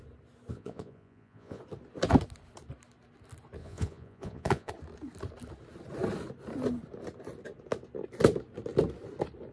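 A doll's cardboard display box with a clear plastic front being handled and opened: irregular rustling and crinkling with scattered knocks, the sharpest about two seconds in and again near the end.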